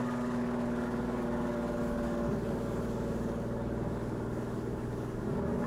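Straight-piped Nissan 370Z's 3.7-litre V6 exhaust running at a steady engine speed, heard from inside the cabin with the windows down. The note wavers slightly near the end.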